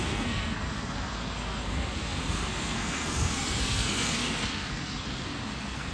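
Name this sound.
car tyres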